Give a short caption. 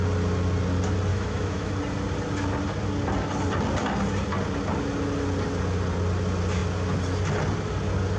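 CAT 336D2 excavator's diesel engine running steadily under digging load, with scattered cracks and scrapes as the bucket works into rock and broken stone.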